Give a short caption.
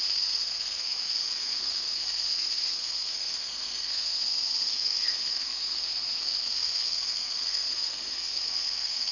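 Steady, high-pitched chorus of crickets, continuous and unbroken.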